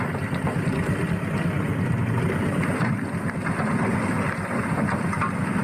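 Isuzu Elf light dump truck's engine running steadily with its tipper bed raised, dumping a load of earth.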